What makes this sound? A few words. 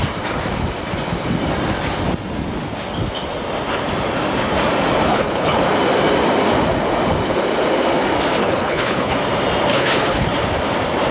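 freight train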